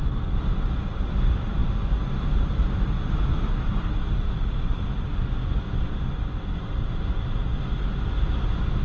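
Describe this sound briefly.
Inside the cabin of a Honda Accord CB7: its four-cylinder engine running steadily under way, mixed with constant road and wind noise.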